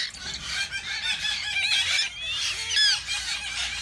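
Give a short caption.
Downy eagle chicks calling without pause: a steady stream of short, high, wavering peeps and chirps.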